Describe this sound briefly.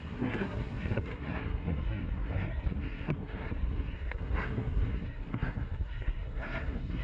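Wind buffeting the microphone of a camera riding on a mountain bike descending a dirt trail at speed, over the rumble of knobby tyres on dirt, with occasional sharp clicks and rattles from the bike.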